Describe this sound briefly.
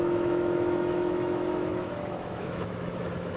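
Ferrari 308 GT4's V8 engine at racing revs, heard from inside the car, pulling hard through the gears: the pitch climbs and drops sharply at each of several gear changes.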